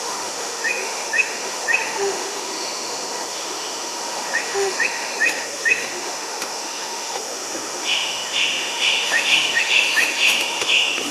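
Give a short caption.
Tropical forest ambience: a steady high insect drone with repeated short bird calls.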